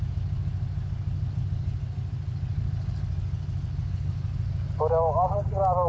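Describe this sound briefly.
Steady low engine rumble.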